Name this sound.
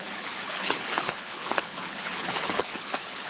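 rain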